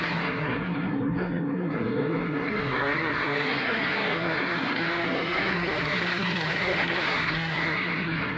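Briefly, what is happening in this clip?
Monster trucks' supercharged V8 engines running loud at racing throttle, the engine note revving up and down.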